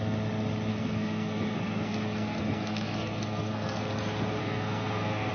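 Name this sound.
tractor engine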